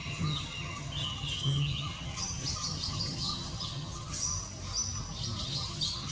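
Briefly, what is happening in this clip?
Birds chirping: many short, high notes repeated throughout, some series stepping down in pitch, over a steady low rumble.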